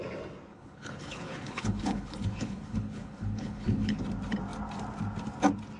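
Pipe grips scraping and clicking against the plastic push-fit connectors of a new filter's pipes as they are squeezed home, with a sharp click near the end. A steady low hum comes in about one and a half seconds in.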